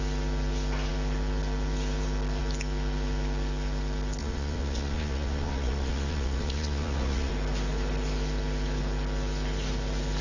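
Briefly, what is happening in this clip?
Steady electrical mains hum, a low buzz with a haze of hiss behind it, and a few faint ticks.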